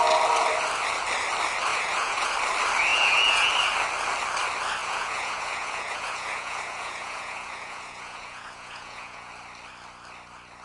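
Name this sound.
applause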